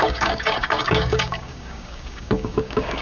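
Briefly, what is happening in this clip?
Dishwashing liquid being poured from a plastic bottle into the neck of a large plastic water jug partly filled with liquid, with irregular small splashes and gurgles.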